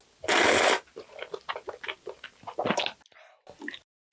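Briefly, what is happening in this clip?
Close-miked crunching as cubed radish kimchi (kkakdugi) is chewed: a long run of crisp, rapid crunches.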